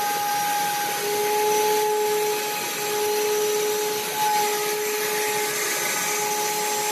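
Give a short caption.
Bosch router spindle on a CNC machine cutting quarter-inch plywood: a steady high whine over the constant rush of dust-collection airflow.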